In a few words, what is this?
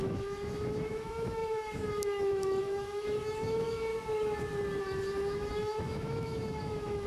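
tornado siren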